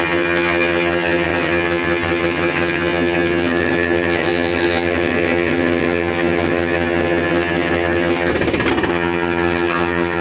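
Powertrac Euro 50 tractor's diesel engine idling steadily.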